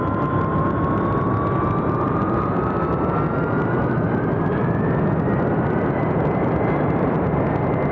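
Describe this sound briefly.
Jet fighter's engines running.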